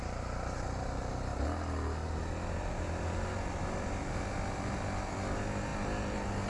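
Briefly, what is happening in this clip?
Yamaha XT660's single-cylinder engine running under way, its revs climbing and falling repeatedly as the rider accelerates, shifts and backs off.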